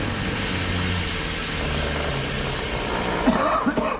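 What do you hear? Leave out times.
High-pressure drain-jetting machine's engine and pump running at a steady pitch.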